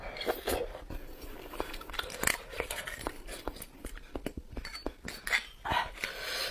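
Close-miked eating of beef bone marrow: irregular wet chewing and mouth clicks, with a metal spoon scraping and tapping inside the bone.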